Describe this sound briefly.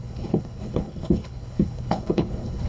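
Screwdriver working the screws out of a wall-mounted 220 V power socket: irregular small clicks and knocks of the tool, screws and socket plate.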